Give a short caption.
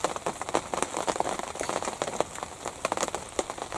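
Rain falling on the fabric of a pop-up hunting blind, heard from inside as a steady, dense ticking of many drops.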